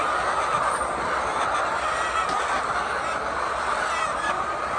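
A large flock of white hens clucking and calling all at once: a dense, steady din with no pauses.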